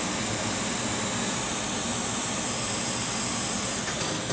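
Steady fan-like hiss of air from bench equipment, with a couple of faint clicks near the end as the board parts are handled.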